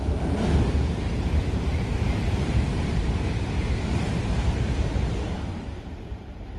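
E7/W7-series Shinkansen passing at about 230 km/h: a loud, steady rush of air and wheel noise with a deep rumble, easing off about six seconds in.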